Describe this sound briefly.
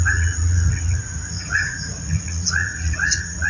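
Steady high-pitched drone of insects.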